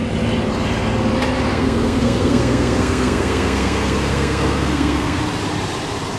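Diesel engine of an HGV yard shunter running as it drives, a steady low engine note that eases off about five and a half seconds in.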